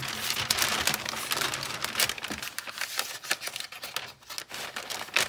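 Brown kraft packing paper crinkling and rustling as it is handled and pulled aside, a dense run of quick crackles that eases off briefly about four seconds in.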